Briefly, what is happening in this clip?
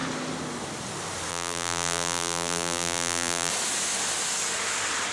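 Toyota Landcruiser 80 series four-wheel drive engine working in low range over a muddy, rough track. The revs fall away.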